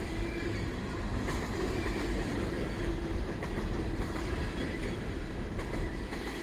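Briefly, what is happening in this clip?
A CSX freight train of empty municipal waste container cars rolling past.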